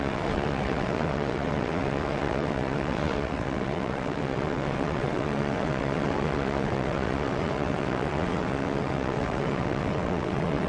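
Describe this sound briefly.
Steady drone of the car ferry Bizan's engines and on-board machinery, heard from its open deck while berthing: a constant low hum with an even rushing noise over it.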